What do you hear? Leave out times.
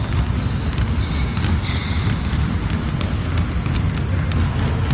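Basketballs bouncing repeatedly on a hardwood gym floor during dribbling and passing drills, with short high sneaker squeaks and voices echoing in the gym.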